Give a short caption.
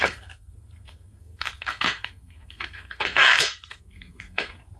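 Clear plastic phone case being unboxed and handled: irregular crinkling, tearing and scraping of its plastic packaging.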